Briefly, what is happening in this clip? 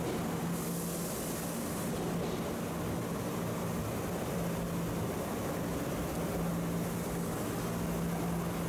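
Nose Electric Railway electric trains at a station platform: a steady hum throughout.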